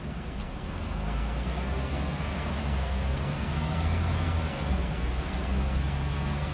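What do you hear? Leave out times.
Scania L94UB city bus heard from inside the passenger cabin: its five-cylinder diesel and ZF Ecomat automatic gearbox run steadily while the bus travels.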